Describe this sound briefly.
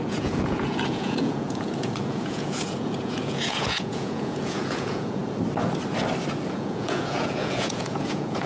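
Steady room noise with irregular clicks, knocks and light rustles, as of things being handled and moved about.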